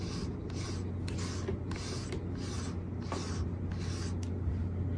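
Wire-pin slicker brush raked through a cat's fur in repeated scratchy strokes, about two a second, over a steady low hum.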